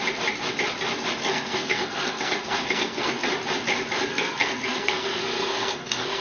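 Food processor running, its blade chopping sofrito vegetables, with a steady motor hum under a fast rhythmic chatter of about five beats a second; the chatter eases into a smoother hum about five and a half seconds in.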